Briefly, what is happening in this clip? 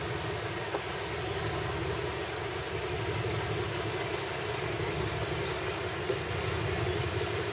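Boat engine running, a steady low drone with no change in speed.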